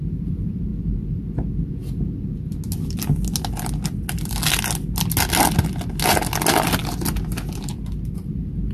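Foil wrapper of a Topps Chrome trading-card pack being torn open and crinkled: a run of crackling tears starting about two and a half seconds in and lasting about four seconds.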